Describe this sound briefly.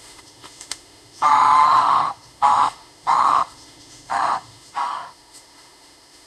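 White domestic goose honking loudly, about eight calls.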